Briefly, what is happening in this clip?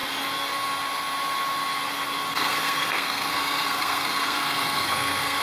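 Electric drill in a drill press stand running at a steady speed with its bit clear of the wood, a steady motor whine.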